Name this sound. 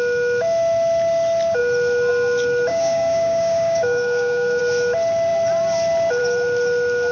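level crossing alarm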